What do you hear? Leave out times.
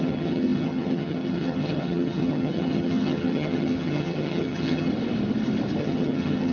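Freight train of cement hopper wagons rolling past close by: a steady, loud rumble of steel wheels on the rails.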